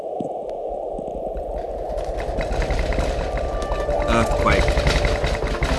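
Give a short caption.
Static hiss with scattered crackles, like a detuned television or radio.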